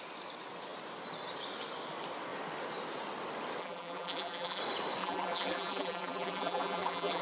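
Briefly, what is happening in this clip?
A small songbird singing in high, quick chirping phrases, in two spells, over a steady hiss of outdoor background noise.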